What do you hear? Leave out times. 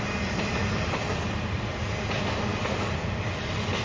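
Intermodal freight train rolling past, its flatcars carrying highway trailers: steady rolling noise of steel wheels on rail with a continual run of clicks as the wheels cross rail joints.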